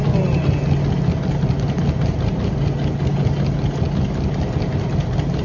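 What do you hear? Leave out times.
Dog treadmill running at a steady pace: a constant low motor hum with belt noise and the light footfalls of two small poodles walking on the belt.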